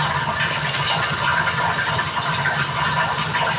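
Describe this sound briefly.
Canned meat sizzling and bubbling steadily as it heats in its open tin over a gas burner, a constant fine crackle over the low hiss of the burner flame.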